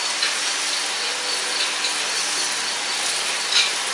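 A hand mixing shredded chicken and chili paste in a stainless steel bowl, with a short knock near the end, over a steady high background hiss.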